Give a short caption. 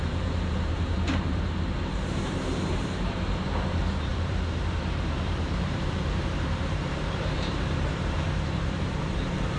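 Steady low engine drone over a constant rushing noise.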